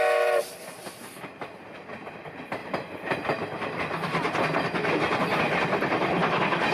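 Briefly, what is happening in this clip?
Steam whistle of the Japanese class C12 tank locomotive C12-66, sounding several tones at once.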